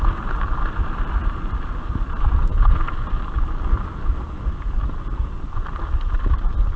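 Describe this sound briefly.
Mountain bike riding over a dirt track.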